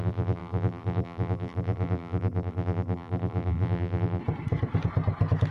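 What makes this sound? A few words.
motorcycle engine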